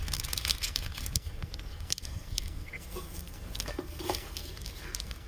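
Fresh banana leaves crinkling and crackling as they are folded and pressed by hand into a parcel, in irregular sharp crackles.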